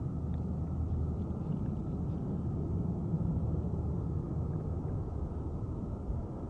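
Steady low rumble of a distant jet aircraft.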